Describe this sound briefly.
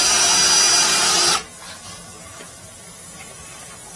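Flex-shaft drain cleaning machine spinning its cable inside a 40 mm sink drain pipe to clear a clog.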